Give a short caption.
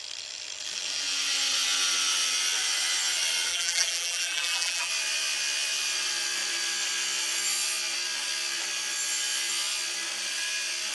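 A handheld power tool's motor running against the work in two long runs, its pitch wavering.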